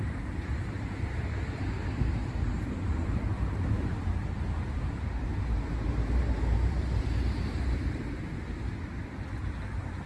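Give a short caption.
Wind buffeting the microphone.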